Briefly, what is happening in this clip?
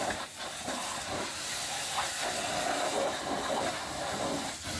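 High-pressure washer jet spraying water onto a truck, a loud steady hiss with splashing whose texture shifts as the jet moves.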